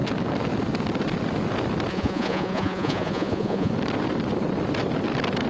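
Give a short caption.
Steady rush of riding wind on the microphone of a Bajaj Dominar 400 motorcycle cruising at road speed.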